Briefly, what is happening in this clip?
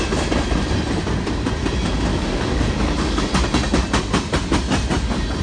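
Freight train passing: steady rolling noise of the cars.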